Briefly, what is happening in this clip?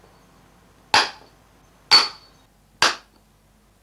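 Stonemason's hammer striking a chisel into stone, sharp clinks at a steady working pace.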